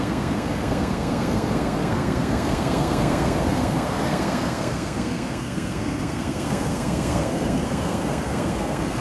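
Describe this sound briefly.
Ocean surf breaking and washing up a sandy beach, a continuous rush that swells gently as waves come in, with some wind buffeting the microphone.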